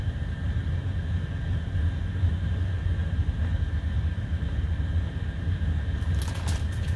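Steady low hum of room tone, then near the end a few soft rustles of a picture book's paper page being handled and turned.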